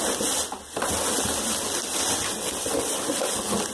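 Plastic bag crinkling and rustling as it is torn open and handled, a dense, continuous run of small crackles.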